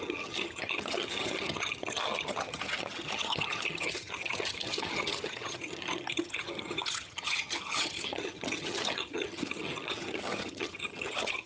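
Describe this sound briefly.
Two people chewing and biting fried fast food, chicken nuggets and french fries, close to the microphone. The crunching and chewing is dense and irregular.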